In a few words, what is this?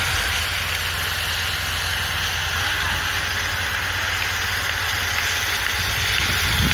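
power trowel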